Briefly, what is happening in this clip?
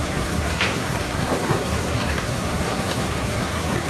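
Pork adobo simmering in a frying pan: a steady low bubbling sizzle. It is broken by a few sharp knocks.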